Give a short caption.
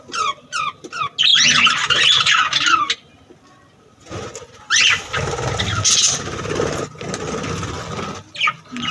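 Budgerigars chirping and chattering in several short bursts with quiet gaps between.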